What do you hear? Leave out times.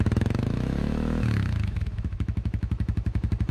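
Suzuki GSX-R150's single-cylinder engine idling through a Savrolix slip-on racing exhaust with the dB killer fitted.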